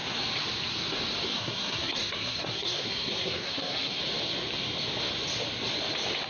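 LS-300A automatic rigid box making machine running in production: a steady mechanical whir with sharp, irregular clacks from its moving parts about once a second.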